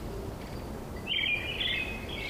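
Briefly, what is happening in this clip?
Birds chirping.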